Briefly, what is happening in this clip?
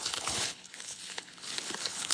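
A plastic bubble mailer being torn open and crinkled by hand.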